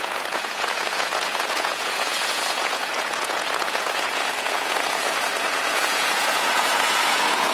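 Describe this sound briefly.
Rain falling steadily on wet ground and road, an even hiss.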